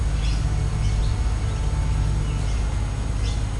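Small birds chirping, short descending calls every second or so, over a steady low rumble of wind on the microphone.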